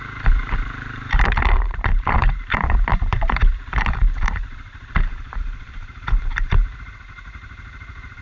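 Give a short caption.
Quad bike (ATV) engine running steadily.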